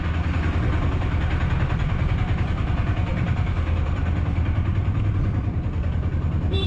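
Engine of a small open-backed goods vehicle running as it drives, heard from its cargo bed: a steady low rumble that pulses rapidly. A short high beep sounds near the end.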